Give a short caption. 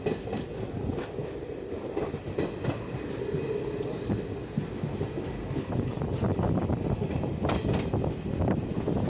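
Passenger train running along the track, heard from its open doorway: a steady rumble of wheels on rails with irregular sharp clicks and knocks as the wheels pass over rail joints.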